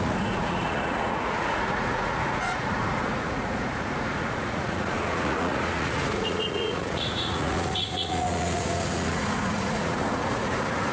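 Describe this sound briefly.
Steady highway traffic: motorcycles, scooters, buses and trucks passing close by. Horns toot now and then.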